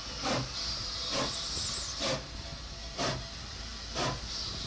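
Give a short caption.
Nickel Plate Road 765, a 2-8-4 Berkshire steam locomotive, moving slowly past.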